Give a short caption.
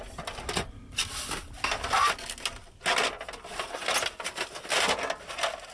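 Irregular rubbing, scraping and light knocks of objects being handled close by.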